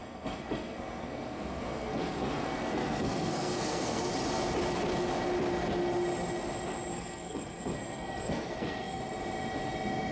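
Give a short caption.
JR 415 series electric multiple unit pulling into the platform and slowing, its wheels knocking over rail joints and squealing as it rolls past.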